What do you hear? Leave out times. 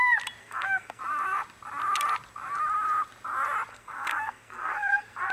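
One-week-old Australian Bulldog puppies squeaking and crying.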